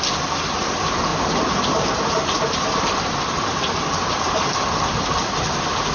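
Steady rain falling during a thunderstorm, with a few faint drop ticks now and then.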